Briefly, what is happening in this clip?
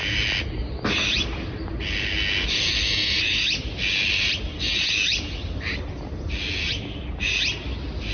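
Young azure-winged magpies calling.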